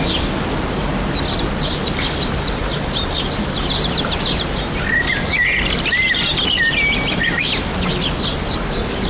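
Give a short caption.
Songbirds singing, with many short chirps and quick trills scattered throughout over a steady faint outdoor hiss.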